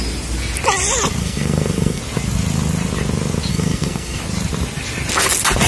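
Domestic cat purring, with a short wavering trill about half a second in. Near the end comes a quick run of clicks and clatter as its paw bats a plastic baby pacifier.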